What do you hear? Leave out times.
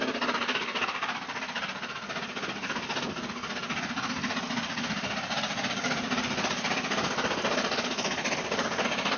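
LMS Black Five 4-6-0 steam locomotive working hard past the listener, its exhaust beats coming in a rapid stream, mixed with the rumble and clatter of its coaches on the rails.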